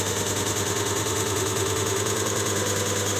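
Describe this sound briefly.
A steady, unbroken machine hum with a low drone, like a small electric motor running.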